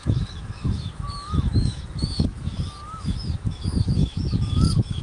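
Birds calling: many short, high chirps several times a second, and a lower rising-then-falling whistled note repeated about every second and a half. Underneath runs an irregular low gusty rumble of wind on the microphone.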